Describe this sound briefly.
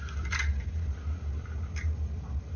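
Scattered light clicks, taps and small rattles from handling a brushless outrunner motor in a plywood motor mount as it is turned over in the hands, over a steady low hum.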